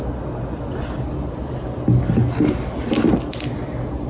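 A few short knocks and clinks of candles being handled and set against a hard tabletop, starting about halfway in, with the sharpest one a little after three seconds.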